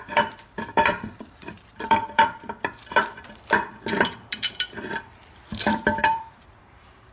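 Steel cluster gear of a 1953 Dodge pickup's three-speed transmission clinking against the case as it is worked out by hand, with loose needle bearings spilling from it. A quick run of metallic clinks with a ringing tone that stops about six seconds in.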